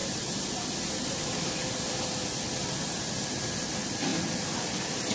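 Steady hiss of running machinery and moving air, with a faint steady high whine, from a working automated circuit-board inspection machine and the equipment around it. A small tap comes near the end.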